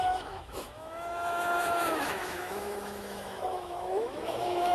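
RC boat's brushless electric motor (TP Power 4060 on 4S) whining under throttle. Its pitch rises, holds for about a second, drops away, then rises again about four seconds in.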